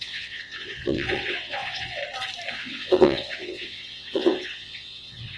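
Raw potato sticks sizzling and crackling steadily in lightly warmed oil in a pan, the first low-temperature fry of french fries. Three louder bumps come as more sticks are added by hand, the loudest about three seconds in.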